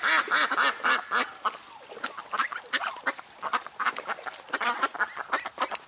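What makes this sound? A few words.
duck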